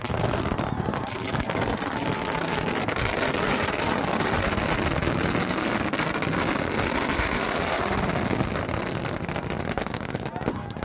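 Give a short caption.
Ground-level fireworks going off close by.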